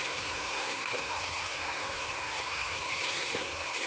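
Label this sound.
hand mixer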